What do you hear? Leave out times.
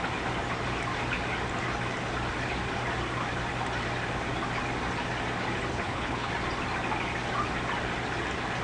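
Steady hiss with a constant low hum: the noise floor of a computer microphone recording, with a few faint clicks scattered through it.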